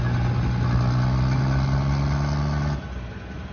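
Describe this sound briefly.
Diesel engines of two John Deere tractors, one a 5310S, running hard under heavy load at a steady high pitch while the tractors strain against each other in a tug-of-war pull.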